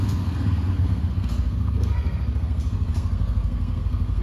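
Bajaj Pulsar N160 motorcycle's single-cylinder engine idling steadily with a low, even throb, cutting in abruptly at the start, with a few light clicks over it.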